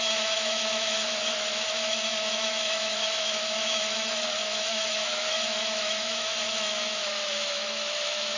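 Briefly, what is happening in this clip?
FPV quadcopter's brushless motors and propellers, heard close up from its onboard camera.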